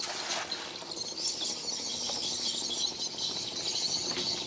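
A thrown cast net hitting the water in a short splash about a quarter of a second in, followed by a steady, crackly high hiss.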